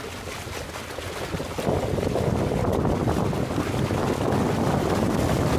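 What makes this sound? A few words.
boat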